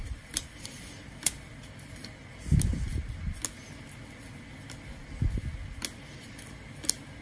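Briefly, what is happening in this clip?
A stack of 1993 Topps baseball cards being flipped through by hand, each card slid off the front and tucked behind the rest.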